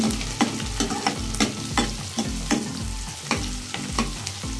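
Chopped onions sizzling in hot oil in a kadai while a steel ladle stirs them, scraping and clicking against the pan at irregular intervals over a steady frying hiss.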